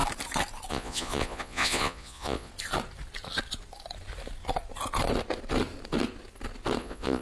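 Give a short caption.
Hard ice chunks being bitten and chewed right at the microphone.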